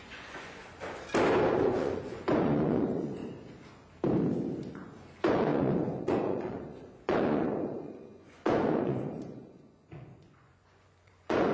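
Heavy metal blows at a foundry furnace: about nine sharp strikes, roughly one every second and a half, one of them weaker, each ringing and dying away over about a second.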